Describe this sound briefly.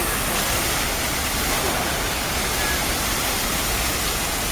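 Fountain jets splashing into a shallow pool: a steady rush of falling water.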